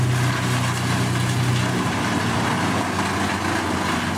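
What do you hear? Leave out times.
Engine-driven wood chipper running with a steady engine hum.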